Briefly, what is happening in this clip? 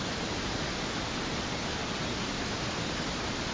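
Steady, even roar of rushing water, spread from deep bass to high hiss, with no breaks or changes.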